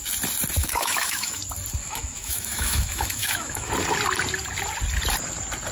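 Pond water splashing and sloshing as a wet net full of fish is worked by hand in shallow water, with scattered small splashes and clicks; the sharpest comes about a second in.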